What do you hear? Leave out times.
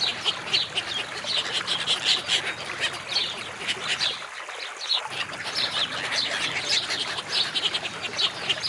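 Ducks and birds calling.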